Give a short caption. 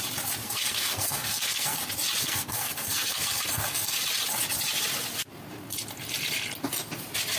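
Silicone whisk beating a wet cocoa batter in a nonstick pot, a scratchy, sloshing stir with a few sharp knocks of the whisk against the pot.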